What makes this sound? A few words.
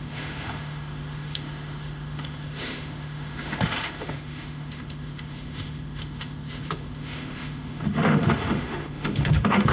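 battery terminal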